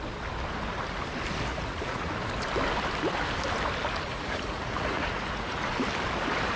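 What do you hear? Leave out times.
Small harbour waves lapping and washing on a sandy shore: a steady wash of water with faint little splashes.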